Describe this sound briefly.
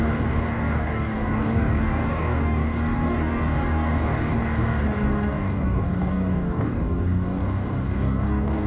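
Off-road vehicle engine running steadily as it drives along a dirt trail.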